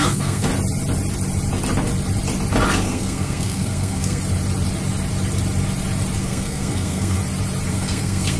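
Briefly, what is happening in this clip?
Chopped tomato and ginger-garlic paste sizzling in butter in a non-stick frying pan while a spatula stirs it, with scattered short scrapes and taps of the spatula on the pan. A steady low hum runs underneath.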